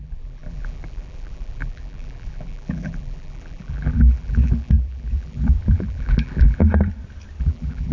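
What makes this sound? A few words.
wind noise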